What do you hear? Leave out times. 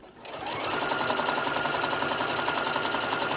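Electric sewing machine stitching a seam through layered fabric.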